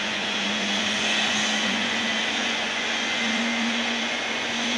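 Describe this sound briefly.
An airliner's turbofan engine spooling up at engine start over a steady loud rush.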